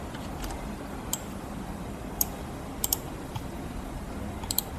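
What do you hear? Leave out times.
Computer mouse clicking now and then, single clicks and quick double clicks, over a faint low hum.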